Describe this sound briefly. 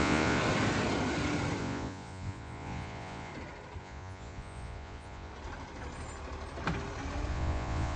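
Side-loading garbage truck's diesel engine running and revving as its hydraulic arm lifts a wheelie bin, tips it into the hopper and lowers it, with rising and falling whines from the hydraulics.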